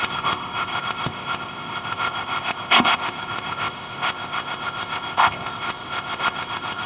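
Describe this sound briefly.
P-SB7T spirit box sweeping through FM stations, played through a noise-killer pedal and a small Esteban G-10 guitar amp: steady radio static broken by short snatches of broadcast sound.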